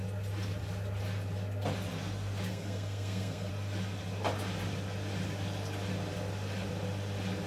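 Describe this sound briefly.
A row of Hotpoint washing machines started together on a spin-only programme, their motors and drums running with a steady low hum.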